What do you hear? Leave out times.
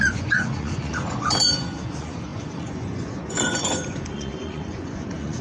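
Boxer puppies whimpering and yipping.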